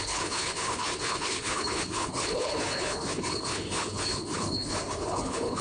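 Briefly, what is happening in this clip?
Pencil lead scratching on paper in quick back-and-forth shading strokes, faint, in runs of many strokes broken by short pauses.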